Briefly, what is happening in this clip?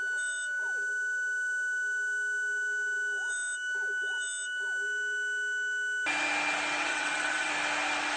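Homemade CNC milling machine's spindle running with a steady high whine of several held tones while a 10 mm end mill machines a nylon block, with small wavering in the sound as it cuts.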